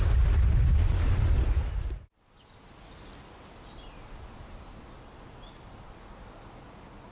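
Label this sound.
wind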